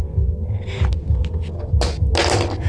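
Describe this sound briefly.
Small hard-plastic toy pieces being handled and fitted together.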